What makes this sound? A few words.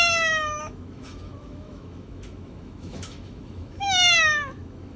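cat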